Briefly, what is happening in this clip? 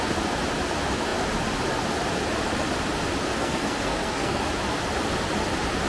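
Mountain stream rushing over boulders through shallow rapids: a steady, even rush of white water.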